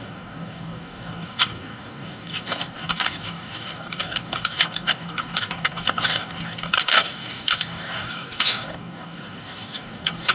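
Hands handling a plastic food pack on a wooden table: scattered clicks and crinkling, with one sharp snap a little before seven seconds in and a few single clicks near the end.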